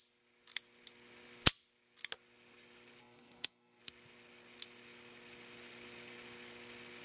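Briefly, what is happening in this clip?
Action of a partly disassembled FEG PA-63 pistol worked by hand: sharp metallic clicks of the hammer, sear and trigger bar at irregular intervals, several of them loud snaps, over a steady low hum.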